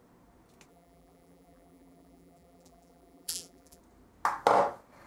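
Handling clatter while a Jupiter-21M lens is being taken apart: a faint tick early on, then a short sharp click about three and a half seconds in and two louder knocks about a second later, as the small screwdriver and the metal lens are handled and set down on the table.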